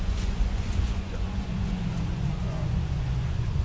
Bernhard-Nocht-Straße
Aus der Serie "Immobilien & Verbrechen": ein kalter Herbstnachmittag.
Keywords: St. Pauli, Wohnen auf St. Pauli
Hamburg, Germany, 31 October 2009, ~15:00